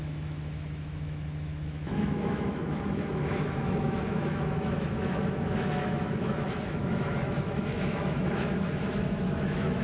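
A steady, distant engine drone that becomes fuller and louder about two seconds in.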